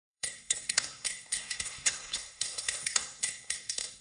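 Utensils and dishes clinking: a quick, irregular run of sharp clinks with a bright ringing, starting about half a second in after silence.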